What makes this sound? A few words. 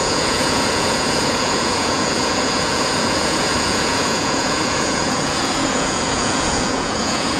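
machine drone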